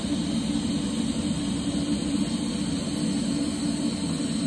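Welding arc running steadily while a circular weld is laid on an exhaust pipe: an even, crackling hiss with no breaks.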